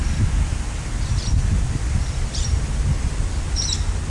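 A bird calling with short, high chirps, four evenly spaced about a second apart, over a steady low rumble.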